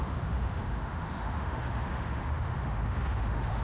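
Wind rumbling on the microphone, with a few faint light clicks in the last second.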